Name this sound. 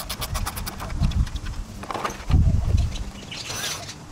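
tool handling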